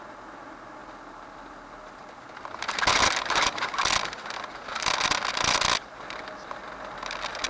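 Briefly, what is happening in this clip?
Steady running drone of a vehicle's engine and tyres heard from inside the cab while driving, broken by a few louder, irregular spells of noise.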